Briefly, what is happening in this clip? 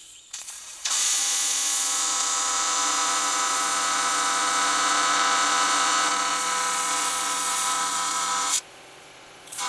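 AC TIG welding arc on an aluminum fuel cell, buzzing steadily.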